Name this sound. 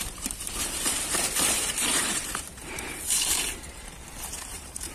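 plant stalks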